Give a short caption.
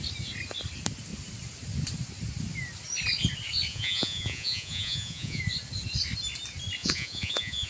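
Small birds chirping busily.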